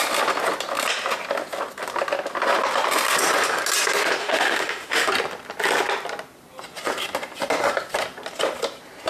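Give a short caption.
A cardboard Funko Pop box being opened by hand and its clear plastic insert slid out: irregular rustling, scraping and crinkling of cardboard and thin plastic, with sharper clicks now and then.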